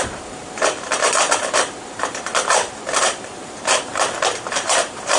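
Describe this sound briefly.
3x3 Rubik's cube being turned at speed in a speedsolve.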